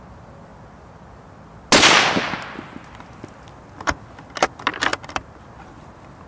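One shot from a Sako S20 bolt-action rifle in .308, a loud sharp report that rings off over most of a second. About two seconds later comes a quick run of sharp metallic clicks as the bolt is worked to eject the case and chamber the next round.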